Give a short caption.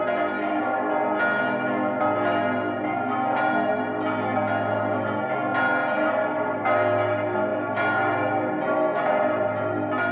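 Full peal of church bells, mostly Johann Hahn bells cast in Landshut in 1947, with the largest tuned to A-flat, all swinging at once. Strikes fall thick and irregular over a steady wash of overlapping ringing tones.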